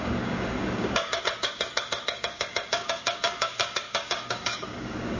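Rapid, evenly spaced clicking, about six clicks a second, which starts about half a second in and stops shortly before the end, over a faint steady hum.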